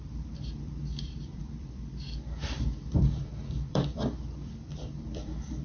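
Brush dabbing and stroking thick white cream onto glitter slime: a few short, soft scratchy strokes, then louder sticky clicks and squelches of the slime about two and a half to three and a half seconds in.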